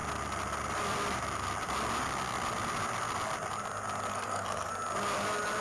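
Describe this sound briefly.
Racing Mazda Capella's engine heard from inside the cabin, loud and hard-running.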